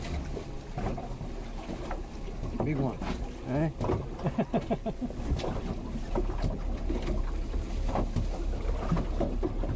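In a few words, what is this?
wind noise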